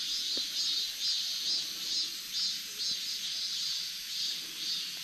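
Insects chirping in a steady rhythm, about two chirps a second, high-pitched over a faint steady hiss.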